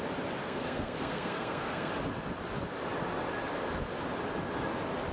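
Steady jet-engine noise from an airliner on the airfield, heard from a distance and mixed with wind on the microphone.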